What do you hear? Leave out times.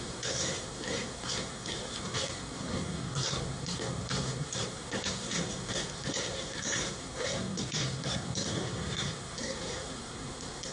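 Metal spoon stirring and scraping through a thick wet grey mix in a ceramic plate.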